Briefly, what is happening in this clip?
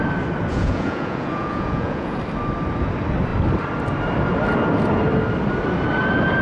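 Jet airliner engines running with a steady roar and a high whine that slowly dips and rises in pitch.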